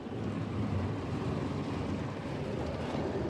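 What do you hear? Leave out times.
Red brushes of a PDQ Tandem Surfline automatic car wash scrubbing and slapping against the car body amid water spray, heard from inside the car.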